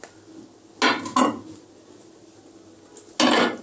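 A cooking spoon scraping against a metal pot as tomatoes are added to frying chicken: three short strokes, two close together about a second in and a louder one near the end.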